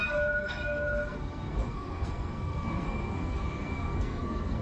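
City street ambience: a steady traffic rumble, with a short high-pitched horn-like tone sounding in the first second and a half.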